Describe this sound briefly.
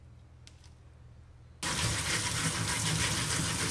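Kitchen tap running onto shrimp in a mesh strainer in a stainless steel sink.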